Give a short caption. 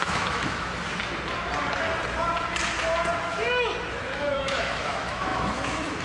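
Ice hockey game in play in an echoing rink: sticks and puck clacking and banging against the boards.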